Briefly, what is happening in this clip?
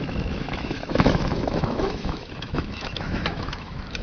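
Mountain bike riding fast down a dirt trail: steady wind noise on the microphone over tyre noise on the dirt, with a few sharp knocks from bumps.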